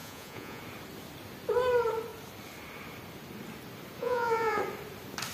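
A cat meowing twice, about one and a half seconds in and again about four seconds in, each a short call that falls in pitch.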